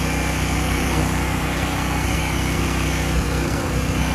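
Small gasoline engine driving the sprayer's pump, running steadily at a constant speed, with the hiss of spray from the boom nozzles.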